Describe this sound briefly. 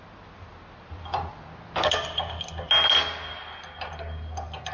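Metal clinks and knocks from a steel bench vise being worked, its handle and a pipe slipped over it striking the vise. There are about six separate sharp strikes.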